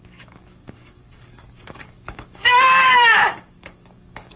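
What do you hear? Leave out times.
A few faint knocks and shuffles.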